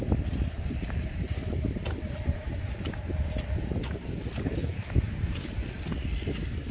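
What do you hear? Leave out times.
Wind buffeting a phone microphone: an uneven low rumble that rises and falls without pause.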